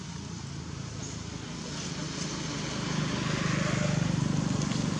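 A motor engine running steadily, growing louder about halfway through.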